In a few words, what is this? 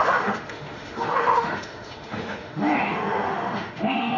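dog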